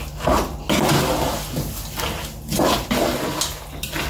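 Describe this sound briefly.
A wooden spoon stirring and tossing abacha in a granite-coated pot.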